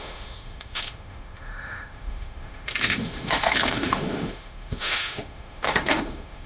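Painted metal round spring ring clasps being swept and slid across a tabletop by hand: irregular light clicks and clinks as the rings knock together, with short sliding rustles, busiest about halfway through.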